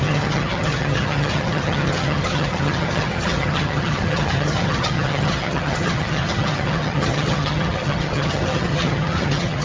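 1925 American 18-inch belt-driven lathe running with a long drill feeding into the spinning workpiece. Steady mechanical clatter with a dense patter of small clicks and rattles.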